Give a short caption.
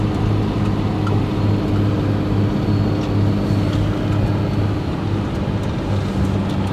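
Car engine and road noise heard from inside the cabin while driving through snow.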